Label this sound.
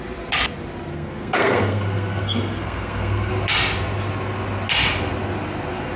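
lathe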